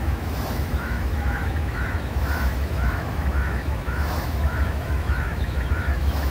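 A bird calling in a quick run of about ten short, arched notes, roughly two a second, over a low wind rumble on the microphone.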